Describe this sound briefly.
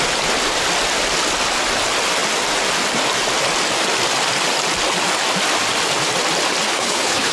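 Mountain river flowing.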